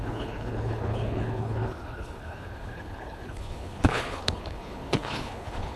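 Siren wailing, its pitch sliding slowly up and then holding before it fades out a little past halfway, over a low steady hum that stops about two seconds in. A few sharp clicks and knocks of handling come near the end.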